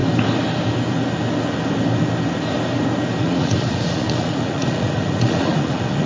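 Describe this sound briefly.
Steady low hum of background room noise.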